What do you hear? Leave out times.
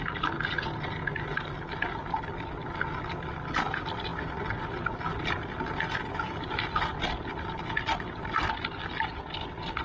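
Electric mobility scooter driving over rough asphalt: a steady motor whine, with frequent sharp clicks and rattles as its solid tyres jolt over the surface.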